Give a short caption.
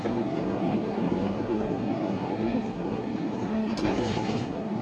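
Tram running along its line: a steady rolling rumble with a low motor hum and occasional light clicks.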